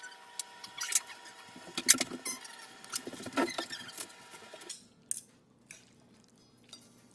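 Metal tongs clattering and scraping against plates and a foil-lined baking tray as pasta, spinach and cauliflower are served, with several loud clacks. A steady chord of held tones runs beneath and stops abruptly about four and a half seconds in, leaving only a few faint clicks.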